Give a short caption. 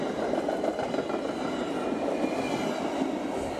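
Metro-North push-pull passenger coaches rolling past close by, gathering speed: a steady loud rumble of wheels with clickety-clack over the rail joints and some metallic ringing.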